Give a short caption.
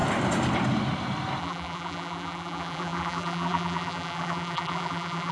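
Diesel engine of a 1999 Crane Carrier garbage truck running, its revs stepping up and down as it drives the hydraulic lifting arm of the Impac CSL body.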